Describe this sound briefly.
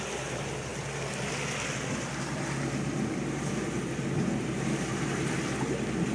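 Wind buffeting the microphone and choppy water washing along the hull of a wooden boat under tow, over a steady low hum.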